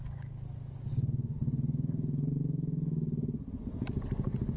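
A motorcycle engine running close by, growing louder about a second in and easing off after about three and a half seconds. A single sharp click comes near the four-second mark.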